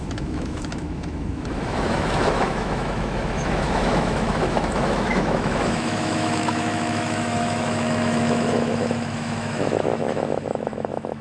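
Pickup truck cab interior while driving, a low steady road rumble; then, about five and a half seconds in, a JCB compact track loader's diesel engine running steadily, with a stretch of fast even pulsing about nine seconds in.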